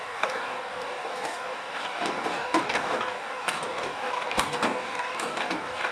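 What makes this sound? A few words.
pliers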